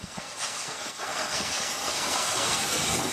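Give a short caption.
Steam train passing close by, its wheels clattering over the rail joints.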